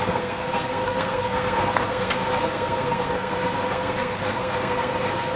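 Coloured pencil strokes scratching faintly on paper as the pencil shades, over a faint steady hum.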